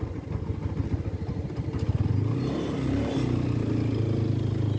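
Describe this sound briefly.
Small motorcycle engine running steadily under way, its pitch rising and falling a few times as it speeds up and slows.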